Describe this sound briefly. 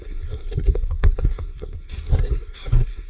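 Irregular knocks, bumps and rustling over a low rumble, with a few sharper clicks: movement and handling noise of a player carrying a camera through an airsoft game.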